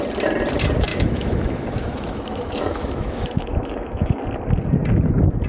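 Wind buffeting the microphone and tyres rolling over a gravel track on a moving electric off-road bike, with frequent small knocks and rattles from bumps.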